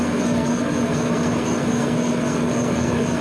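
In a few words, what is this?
kitten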